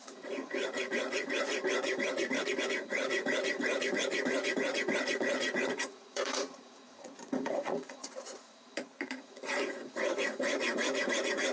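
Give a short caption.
Diamond whetstone on a guided-rod knife sharpener rasping along a steel steak knife's edge in rapid back-and-forth strokes.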